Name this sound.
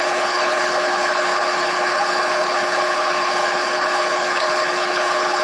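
wood lathe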